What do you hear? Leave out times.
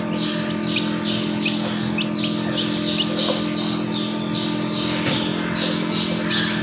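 Newly hatched chicken chicks peeping.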